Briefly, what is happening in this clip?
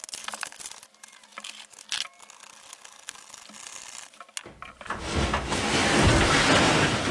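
Small clicks and knocks of hand work on duct fittings.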